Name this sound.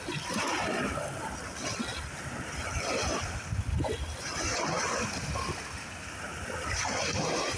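sea waves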